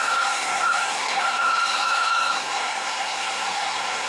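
Rolling brake tester's electric roller drive running with a steady whine. About two and a half seconds in it drops to a lower, slightly quieter tone.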